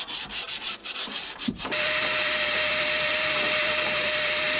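Quick back-and-forth hand sanding on the fiberglass inside a boat hull, about five strokes a second. About one and a half seconds in, a wet/dry shop vacuum takes over, running loud and steady with a single whine over its rushing noise.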